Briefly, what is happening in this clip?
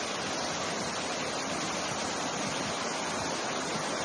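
Swollen, muddy floodwater rushing steadily down a rocky waterfall cascade.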